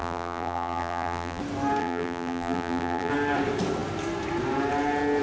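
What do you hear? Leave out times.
Cattle mooing: a series of long moos, one after another and sometimes overlapping, as if from more than one animal.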